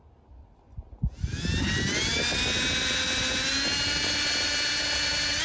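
Power drill with a twist bit spinning up to a steady high whine and boring into the metal window frame, hard going through the metal. The pitch sags briefly near the end as the bit loads, then the motor stops abruptly.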